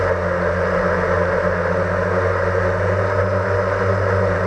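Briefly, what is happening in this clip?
Blade 350 QX quadcopter's electric motors and propellers running steadily, heard close up through the camera mounted on the quad, their pitch shifting slightly up and down as the motor speeds adjust.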